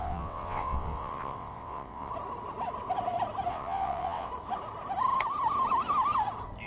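Electric drivetrain of an Axial Deadbolt 1/10-scale RC crawler whining as it climbs over rocks, the pitch wavering up and down with the throttle. The whine is strongest about four and a half to six seconds in.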